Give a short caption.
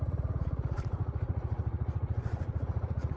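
Royal Enfield Classic 350's single-cylinder engine running on, a steady even thump, as the motorcycle rides over a rocky dirt track. Stones and gravel clatter under the tyres now and then.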